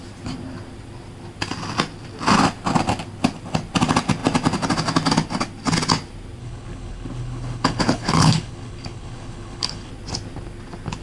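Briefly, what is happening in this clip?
A cardboard shipping box being cut and opened by hand: scattered clicks, scrapes and sharp knocks on the cardboard and tape.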